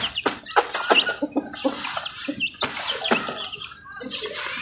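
Chickens clucking softly and chicks peeping while they peck grain off a concrete floor, with scattered short sharp taps.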